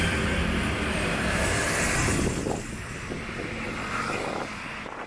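A motor vehicle passing on the road, its engine and tyres loud at first and then fading away over about five seconds into quieter street background.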